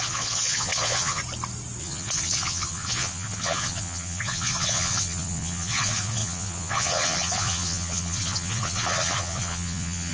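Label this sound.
water splashing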